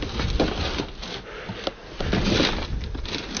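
Cardboard and paper rustling and crumpling in short, irregular bursts as gloved hands rummage through a cardboard box.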